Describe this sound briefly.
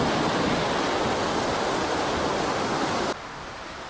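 Loud, steady rush of storm wind and breaking sea spray around a small fishing boat.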